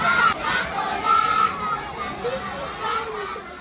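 Children's voices chattering and calling out together.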